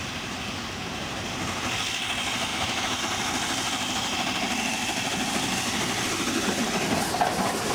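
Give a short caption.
LNER A4 Pacific 60019 Bittern, a three-cylinder steam locomotive, working a train toward the listener and getting steadily louder.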